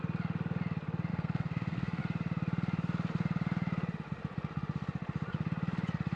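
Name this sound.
motorcycle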